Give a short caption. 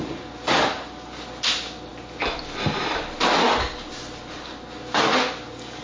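King crab leg shell being cracked and broken apart by hand.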